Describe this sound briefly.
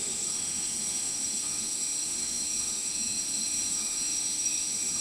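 High-speed otologic surgical drill whining as it drills a hole through thick bone. It starts sharply.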